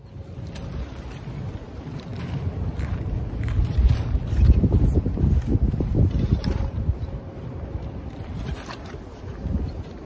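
Wind buffeting the microphone, a low rumble that gusts strongest around the middle. Short rustles of flag cloth being handled run through it.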